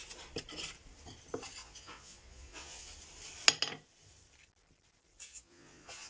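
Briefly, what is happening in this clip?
Tart pastry being trimmed off the rim of a fluted tart tin and pressed into it by hand.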